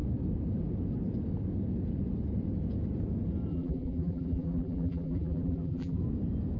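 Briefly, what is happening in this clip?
Steady low rumble of an Airbus A320-family airliner's jet engines and airflow, heard from inside the passenger cabin, with a few faint clicks.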